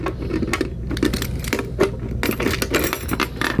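A bunch of metal keys on a split ring clinking and jangling in the hands as a key is worked back onto the ring: a quick, irregular string of small metallic clicks.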